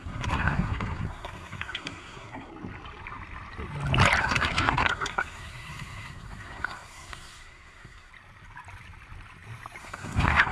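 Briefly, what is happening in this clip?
Scuba regulator breathing underwater.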